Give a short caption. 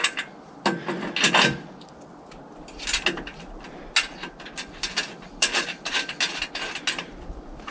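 Small steel hardware (bolts, nuts and washers) clinking and rattling as it is handled and set down on a plywood workbench.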